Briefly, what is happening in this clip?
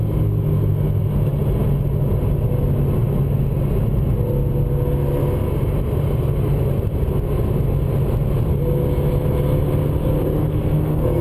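Renault Mégane RS's turbocharged four-cylinder engine heard from inside the cabin under track driving, over tyre and road noise.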